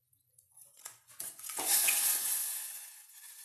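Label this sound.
cooking pot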